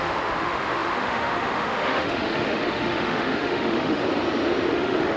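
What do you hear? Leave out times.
Airbus A380-841 jet with four Rolls-Royce Trent 970 turbofans running at low taxi thrust, a steady jet noise at an even level.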